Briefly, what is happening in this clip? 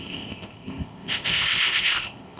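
A baking tray lined with greaseproof paper being handled.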